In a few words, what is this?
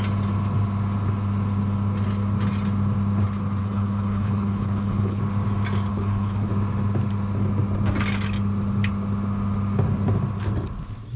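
air compressor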